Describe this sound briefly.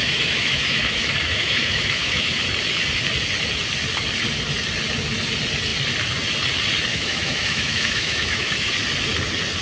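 Battered banana fritters sizzling steadily as they deep-fry in a small pot of hot oil over a wood fire.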